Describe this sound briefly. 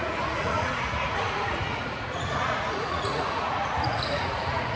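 Basketball bouncing on a hardwood gym floor during play, over a hubbub of players' and spectators' voices echoing in a large gym.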